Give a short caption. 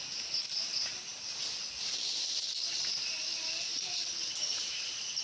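Machete (bolo) chopping into the trunk of a thin tree.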